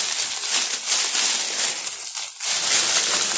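Shiny red gift wrapping paper crinkling and rustling as it is handled and pulled open, with a brief lull about two and a half seconds in.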